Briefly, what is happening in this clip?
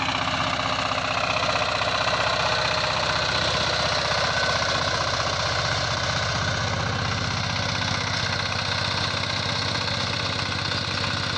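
Power tiller's single-cylinder diesel engine running steadily under load as it drives a rotavator and cage wheels through wet paddy mud.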